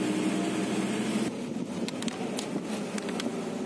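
Engine and road noise inside a moving car's cabin, a steady low hum. About one and a half seconds in, the sound changes abruptly, and a few light clicks follow.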